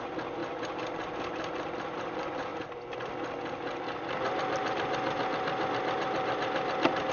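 Sewing machine stitching a seam through layered fabric, the needle ticking in a rapid, even rhythm over the steady hum of its motor.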